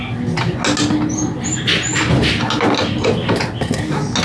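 Irregular metallic clicks and clinks of a wrench on the crankshaft bolt of a Honda XRM125 engine as the crankshaft is turned by hand toward top dead center for a valve-clearance check, with a few short high squeaks in the first half.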